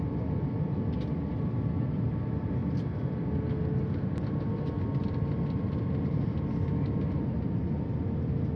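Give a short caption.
Steady roar of jet engines and rushing air inside an airliner cabin on approach to landing, with a constant steady hum running under it.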